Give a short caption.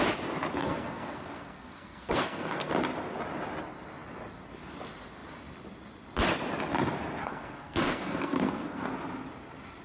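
A hanging string of red firecrackers going off.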